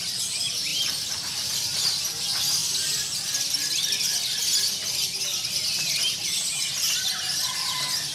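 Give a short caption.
Many caged songbirds of mixed species singing at once: a dense, continuous high-pitched chorus of overlapping chirps, trills and short whistled glides.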